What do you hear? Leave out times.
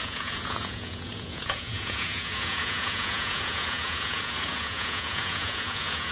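Slices of beef searing on a hot griddle pan, sizzling steadily with a dense hiss.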